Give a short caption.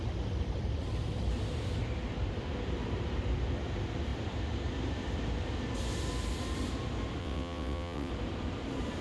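SEPTA Silverliner IV electric commuter train pulling into the station, its cars rolling past close by with a steady rumble of wheels on rail and a faint whine.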